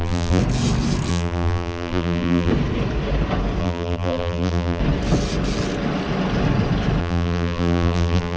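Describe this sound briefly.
Sport-fishing boat's engine running with a steady low rumble.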